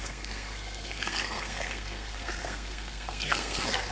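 Spoon stirring thick spinach and mutton curry in a pot as cream is mixed in, with faint sizzling from the frying. A scraping swish comes about a second in and again near the end.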